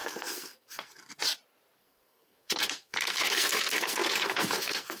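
A paper instruction sheet being unfolded and handled, crinkling and rustling, with a short pause of about a second in the middle.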